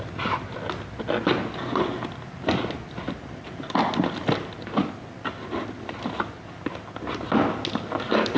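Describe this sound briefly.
Cardboard shipping box being opened by hand: a blade scraping and slicing through the packing tape, cardboard flaps rubbing and tape peeling away.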